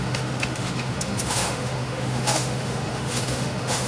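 A few faint, scattered clicks and soft smacks over a steady low hum.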